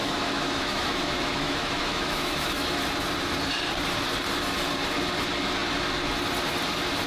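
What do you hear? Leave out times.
Steady hum and rushing noise of a ventilation fan, with a few faint clicks.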